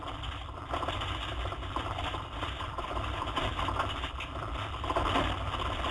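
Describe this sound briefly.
Opel Astra GSi rally car's engine working hard under racing load, heard from inside the cabin, its level rising and falling with road and tyre noise.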